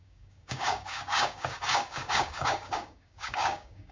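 A metal bench scraper drawn repeatedly along a plastic piping bag full of cookie dough, pushing the dough down toward the tip: a run of scraping strokes, about three a second, starting just under a second in.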